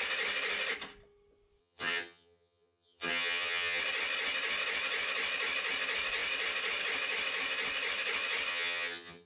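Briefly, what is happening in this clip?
Electric starter of a Racer Salut moped cranking its 139QMB 50 cc four-stroke engine without it firing: a long crank, a brief stab on the button.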